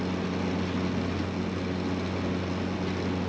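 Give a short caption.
Steady, deep exhaust drone heard inside the cabin of an engine-swapped Honda Civic with a 3-inch stainless exhaust, cruising at steady revs. The owner traces the drone to an exhaust leak at a V-band flange.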